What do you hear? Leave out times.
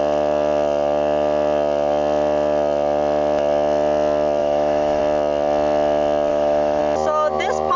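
Portable electric air compressor running steadily while inflating a van tire through a coiled hose: a loud, even buzzing drone with a slight waver.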